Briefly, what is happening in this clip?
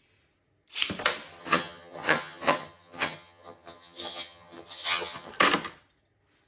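Plastic Beyblade spinning tops clattering in a plastic battle stadium: a few scattered clicks.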